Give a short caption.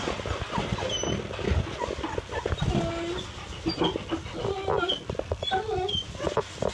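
Young puppies squeaking and whimpering.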